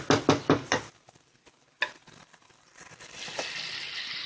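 Five quick knocks of a utensil against the pan, then a single click; about three seconds in, a steady sizzle of the green sauce cooking in the pan.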